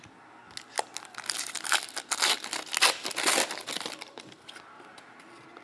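A foil trading-card pack wrapper crinkling and tearing as it is ripped open. A dense run of crackles lasts from about a second in until about four seconds.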